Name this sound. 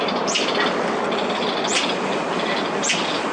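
magpie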